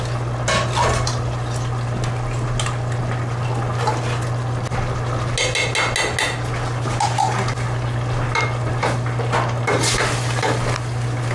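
A metal spoon tapping and scraping out a small tin of tomato paste, with a quick run of ringing metallic clicks about five and a half seconds in, then a ladle clinking against the stainless steel pot as the chili is stirred. Under it runs a steady low hum and the sizzle of the pot on the heat.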